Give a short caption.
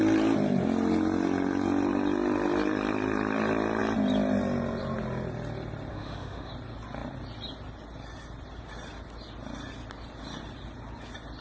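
Motomel X3M enduro motorcycle's engine revving hard as it rides past close by, pitch climbing.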